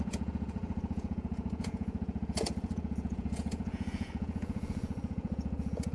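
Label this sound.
go-kart engine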